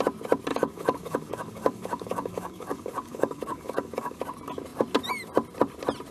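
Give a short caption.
Bicycle track pump being worked in a fast, even rhythm of strokes, inflating a tubeless mountain-bike tyre to seat its bead on the rim.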